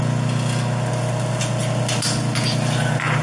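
Steady hum of an industrial sewing machine's electric motor running idle, not stitching, with a few light clicks as the thread is handled at the needle.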